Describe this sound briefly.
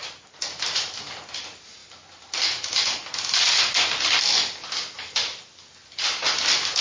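Wooden folding chair creaking and clicking under a man's shifting weight as he sits up and climbs over it, in two bouts of rapid clicks and scraping.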